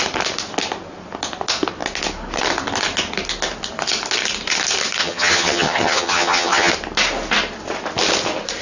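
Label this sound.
plastic packaging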